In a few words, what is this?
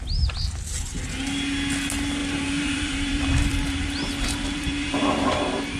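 motor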